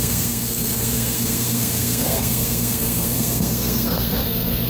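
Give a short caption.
A machine running with a steady low hum, with a few faint clicks and taps.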